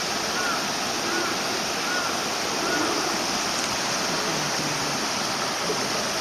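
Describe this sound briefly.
Steady outdoor hiss like running water.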